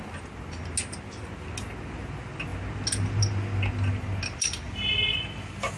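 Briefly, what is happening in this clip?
Scattered light metallic clicks and taps as the rocker arms and rocker shaft are handled and seated on a diesel truck's cylinder head, over a faint low hum.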